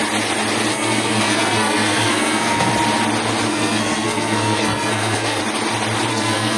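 Factory machinery running with a steady hum: a low drone and a faint thin tone above it, unchanging throughout.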